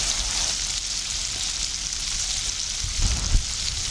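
Breaded catfish pieces deep-frying in hot oil in a cast-iron skillet: a dense, steady sizzle that cuts off suddenly about four seconds in, with a few low thumps just before.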